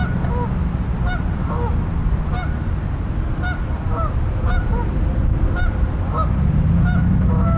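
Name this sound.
goose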